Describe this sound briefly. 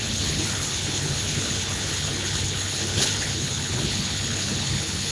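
Kuih siput dough pieces deep-frying in hot oil in a wok: a steady, even sizzle with a few faint clicks now and then.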